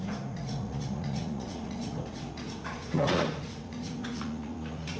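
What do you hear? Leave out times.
A butcher handling a bone-in beef hindquarter cut on a stall table, with the meat and a large knife knocking against the table.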